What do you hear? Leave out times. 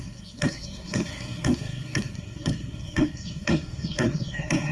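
Adze chopping into a wooden log, hewing an ox-cart axle by hand.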